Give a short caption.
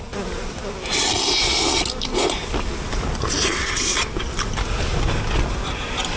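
A person eating with chopsticks from a camp pot: noisy slurps and chewing, with a few light clicks.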